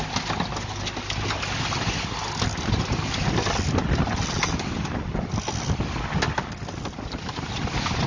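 Wind buffeting the microphone over the steady rush of water from a small outboard-powered boat running at speed.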